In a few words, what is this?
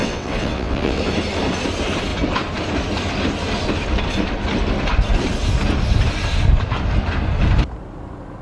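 locomotive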